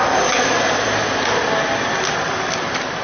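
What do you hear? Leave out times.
Small clicks and rattles of a tripod's plastic phone-holder clamp being handled and fitted onto the pan head.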